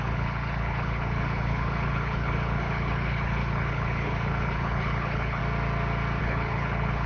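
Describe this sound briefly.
Eastonmade 12/22 log splitter's engine running steadily at a constant pitch, driving the splitter's hydraulic pump.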